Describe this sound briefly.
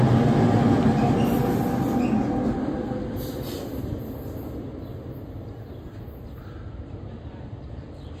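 NJ Transit multilevel commuter coaches rolling past along the platform.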